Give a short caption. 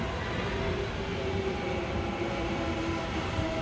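Japanese level crossing bell ringing in a steady repeated clang as an electric commuter train passes.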